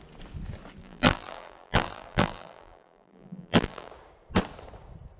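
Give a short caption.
Six 9mm pistol shots from a Glock 34, fired close to the shooter during an IPSC stage, irregularly spaced.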